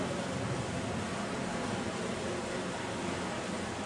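Steady hiss of background noise with no speech, even and unchanging throughout.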